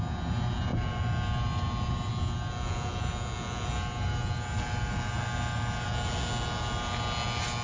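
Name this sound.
HVAC unit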